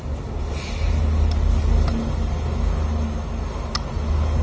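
A low, steady rumble with two faint clicks, one about one and a half seconds in and one near the end.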